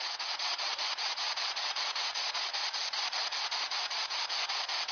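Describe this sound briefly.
Spirit box sweeping through radio stations.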